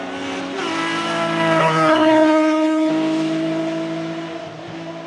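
An off-road racing buggy's engine at full throttle passing close by. The engine note climbs about half a second in, holds high and loud through the middle while sagging slightly in pitch as the car goes past, then fades as it pulls away.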